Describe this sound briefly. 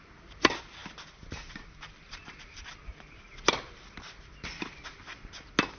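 Tennis racket strings striking a tennis ball.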